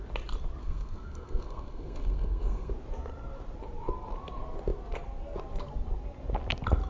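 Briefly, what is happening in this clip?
Close-up eating of pav bhaji, soft bread rolls and mashed vegetable curry: steady chewing and biting with many wet mouth clicks and smacks.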